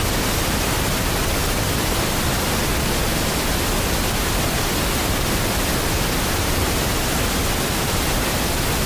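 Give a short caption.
Pink noise: a steady, unchanging hiss with equal energy in each octave, so it sounds softer and deeper than white noise.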